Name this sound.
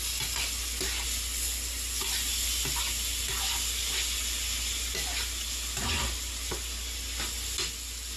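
frying pan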